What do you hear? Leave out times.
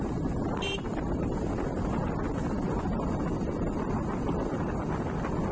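Wind rushing over the microphone of a Bajaj Pulsar NS motorcycle riding at about 45 km/h, with the bike's running noise underneath.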